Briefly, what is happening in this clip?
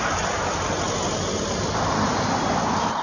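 Steady background noise of road traffic, with groups of short, high-pitched bird calls over it.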